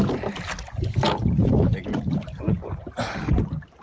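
Water splashing against the side of a small fishing boat, with irregular knocks and bumps on the hull, while a hooked amberjack is being gaffed alongside. A heavy thump comes just before the end.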